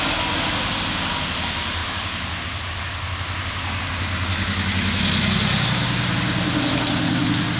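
An engine running steadily with a low hum. It grows louder and higher in pitch from about halfway through, then eases off near the end.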